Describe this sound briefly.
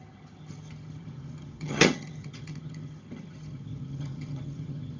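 Sharp knocks and clicks of a portable Char-Broil gas grill being handled and moved.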